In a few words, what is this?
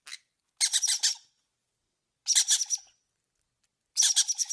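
parrot chicks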